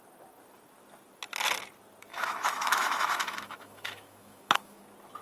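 A tabby cat eating dry kibble from a plastic tray: irregular crunching bursts, loudest about two and a half seconds in, with a few sharp clicks of kibble and plastic.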